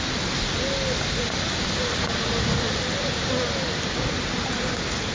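Pondside ambience: a steady high hiss, with faint short rising-and-falling calls repeating in the background. A sharp click a little over two seconds in, and a few lighter ticks, come as monofilament line and a sinker rig are handled.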